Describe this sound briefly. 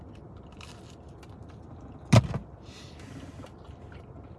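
Close-up chewing and biting of pizza, with faint crunching.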